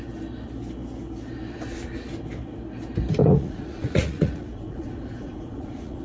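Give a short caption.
A few short, dull knocks and thumps on a wooden cutting board as a ball of pie dough and a flour container are set down and handled.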